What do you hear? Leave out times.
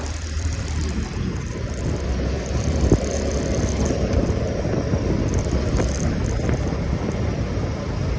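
Yamaha motor scooter underway on an open road: a steady rumble of wind and road noise on the microphone, with the scooter's small engine running under it as it gathers speed.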